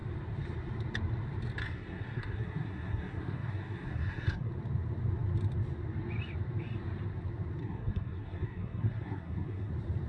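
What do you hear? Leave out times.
Inside a moving car's cabin.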